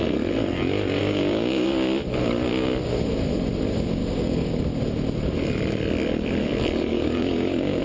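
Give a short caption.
Motocross bike engine heard from a camera mounted on the bike, running hard under load while riding the track, its pitch rising and falling as the throttle is worked.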